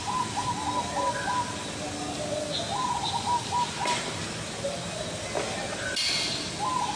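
A bird calling a repeated phrase, a quick run of pulsed notes followed by a few lower notes, three times about three and a half seconds apart. Two sharp clicks fall in the second half, the second one louder.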